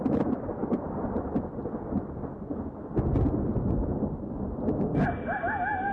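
Thunder rumbling with rain, a steady low rumble with scattered sharp crackles. About five seconds in, a wavering high tone begins and settles into a long, slowly falling note.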